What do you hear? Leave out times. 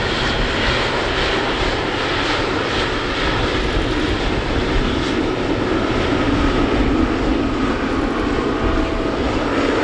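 Boeing 777 Freighter's GE90 turbofan engines running loud and steady on the runway, spooling up for takeoff.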